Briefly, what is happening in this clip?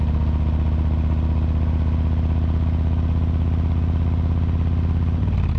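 2022 Harley-Davidson Low Rider S's Milwaukee-Eight 117 V-twin running under way.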